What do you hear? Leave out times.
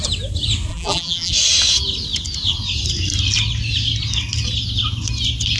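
Chickens calling: many short, high calls repeating throughout.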